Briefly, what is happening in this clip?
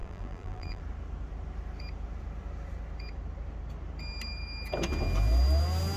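A 5-ton grapple truck's diesel engine idling steadily.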